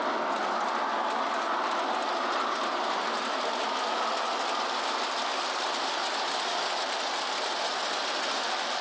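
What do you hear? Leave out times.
Long G-scale garden-railway freight train rolling past on its track.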